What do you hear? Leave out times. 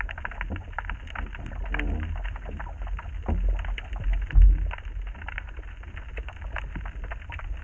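Underwater sound picked up by a submerged camera: a steady low rumble of water with many scattered clicks and crackles.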